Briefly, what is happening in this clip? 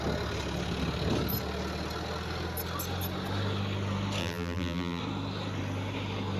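Heavy diesel engine of construction machinery running steadily under load, its pitch shifting now and then, with occasional light clanks.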